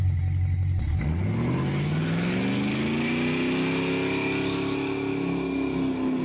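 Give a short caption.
Car engine running steadily.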